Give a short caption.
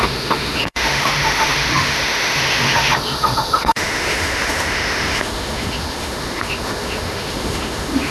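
Chickens clucking now and then, with a couple of sharp clicks along the way.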